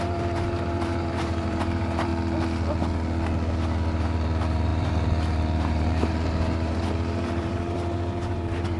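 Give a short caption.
Vehicle engines running steadily under load as a Trekol all-terrain vehicle slowly tows a Nissan SUV on a rope through snow: a continuous low drone at an almost even pitch.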